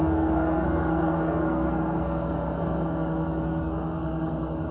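A large gong ringing on after a single strike with a soft felt mallet: a deep, steady hum with a few held pitches that slowly fades.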